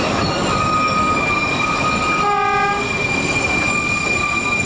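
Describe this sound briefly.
Narrow-gauge tourist train's steel wheels squealing steadily on the rails as the cars round a curve, over the rumble of the running train.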